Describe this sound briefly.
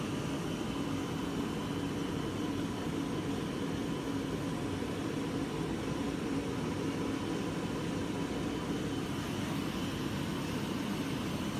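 Steady rush of fuel draining from a Boeing 787 main-tank sump into a sample bucket, over a low mechanical hum. After a brief cut to silence, fuel is heard rushing through a Boeing 737's refuel valves into the refuel manifold, pumped aboard from a refuel truck: a steady, even rushing.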